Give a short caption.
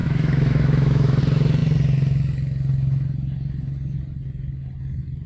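A motor vehicle engine running with a steady low hum.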